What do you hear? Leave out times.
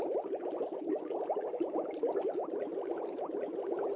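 Aquarium air bubbles bubbling steadily, a dense run of small pops and gurgles.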